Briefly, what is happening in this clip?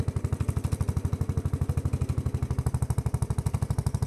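Massey Ferguson riding lawn tractor's engine running steadily as the tractor is driven, a fast, even popping of firing strokes through its homemade 'redneck' exhaust pipe.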